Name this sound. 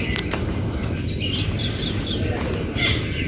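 outdoor ambience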